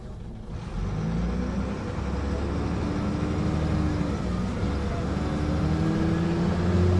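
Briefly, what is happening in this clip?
Diesel engine of an Optare Vecta single-deck bus, heard from inside the saloon as the bus pulls away.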